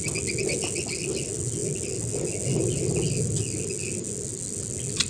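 Insect chirping in a quick, even series of short high pulses that dies away about three and a half seconds in, over a steady low rumble. A couple of faint clicks come near the end.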